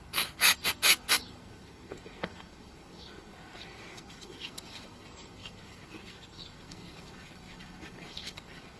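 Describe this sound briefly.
Seven short hissing bursts from an aerosol spray can, most likely brake cleaner.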